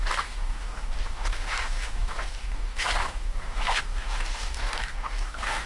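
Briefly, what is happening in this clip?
Water sounds: irregular bubbling and small splashes crackling on and off, over a steady low hum.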